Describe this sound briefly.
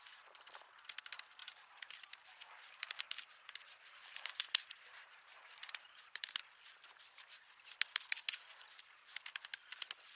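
Irregular crackling and tearing as weeds are pulled up by hand, roots ripping out of dry soil, in quick scattered bursts of sharp clicks.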